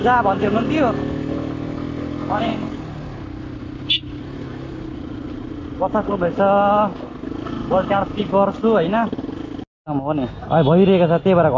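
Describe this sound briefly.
Motorcycle engine running steadily under way, with a voice talking over it in bursts.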